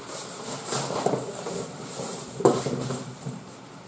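Cardboard boxes being handled: scraping and rustling as a boxed kitchen utensil set is pulled out of a larger shipping box, with a knock at the start and another about two and a half seconds in.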